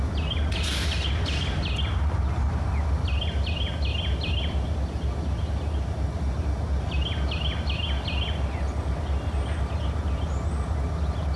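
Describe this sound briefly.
Diesel-electric locomotives running with a steady low rumble as they move slowly.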